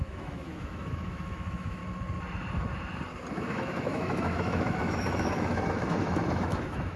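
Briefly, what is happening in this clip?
CAT 324E excavator's C7.1 diesel engine running under load, its pitch rising and falling again and again as the hydraulics swing and move the boom.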